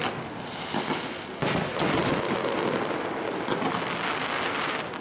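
Aerial firework shells bursting overhead in a dense barrage of booms and sharp reports, with a sudden loud burst about one and a half seconds in.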